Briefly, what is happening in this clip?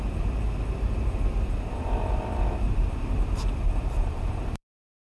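Steady low rumble of a car's engine and road noise heard from inside the cabin.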